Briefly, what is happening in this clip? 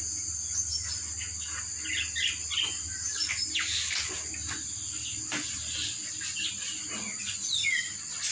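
Steady high-pitched insect drone with scattered bird chirps, and brief sharp clicks of cats crunching dry kibble.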